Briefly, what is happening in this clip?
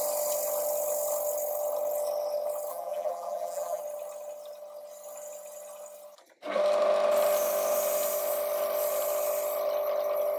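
A wood lathe runs with a steady motor hum and a higher hiss of turning tools working a spinning Australian lacewood bowl.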